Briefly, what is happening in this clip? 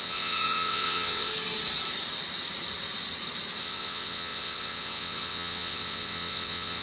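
Bandsaw running steadily.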